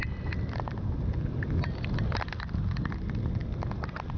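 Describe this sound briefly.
Heavy rain striking a handlebar-mounted camera: raindrops tick sharply on the housing over a noisy low rumble of wind on the microphone.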